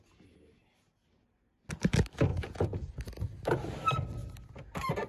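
About two seconds in, a loud, dense run of knocks, thuds and clatter begins: wooden furniture piled in a pickup truck's bed shifting and knocking as someone climbs up onto the load. A short squeak comes a little past the middle.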